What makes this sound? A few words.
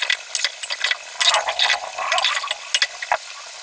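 ladle and pot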